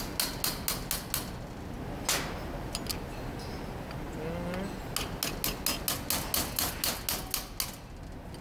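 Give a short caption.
Small hammer tapping a brass punch against the internals of a CV joint clamped in a vise, seating the parts back into place.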